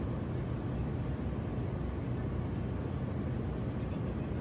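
Steady low rumble of airliner cabin noise in flight: engine and airflow noise heard from a passenger seat.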